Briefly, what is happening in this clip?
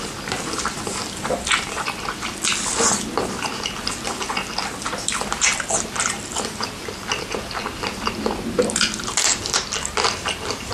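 A person eating seafood in a spicy, saucy Padang sauce: irregular biting, crunching and wet chewing of crab and jumbo shrimp, with sharp cracks of shell, in a few louder clusters.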